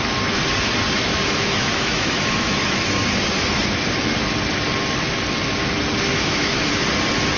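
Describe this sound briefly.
Steady rushing hiss and hum of a running HOMAG panel saw cell and its dust extraction, with no cutting strokes; the hum swells a little now and then.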